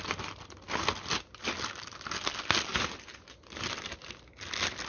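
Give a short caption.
Clear plastic packaging bags crinkling and rustling in irregular bursts as plastic pressure-washer parts are handled and pulled out of them.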